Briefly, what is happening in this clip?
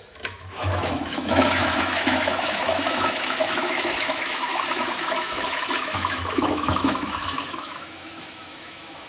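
Toto gravity-flush tank toilet flushing.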